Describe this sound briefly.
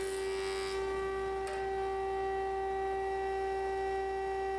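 Jointer running with a steady whine while boards are fed over the spinning cutterhead, adding three passes of rushing cutting noise.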